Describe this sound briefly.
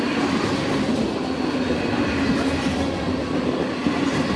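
Freight train cars rolling past, wheels running over the rails with high wheel squeal.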